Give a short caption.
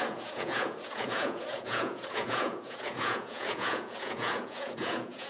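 Cross-cut handsaw sawing across a softwood board.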